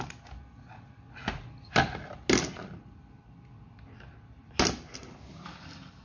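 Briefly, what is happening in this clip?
Plastic clicks, rattles and clacks of a GOOVI robot vacuum's removable dustbin being handled and its hinged filter cover opened, with a handful of sharper knocks spread through.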